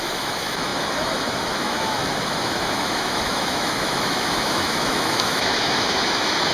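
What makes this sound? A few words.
river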